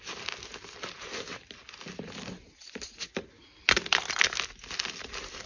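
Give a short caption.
Hands crushing and squeezing crumbly blocks of gym chalk in loose chalk powder: an irregular run of crunches and crackles, with some louder crunches.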